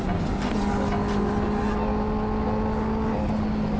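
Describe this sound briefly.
Benelli 600i's inline-four engine accelerating hard at high speed.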